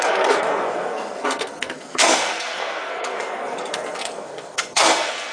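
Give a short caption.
AK-47 rifle firing 7.62×39 mm rounds, single aimed shots.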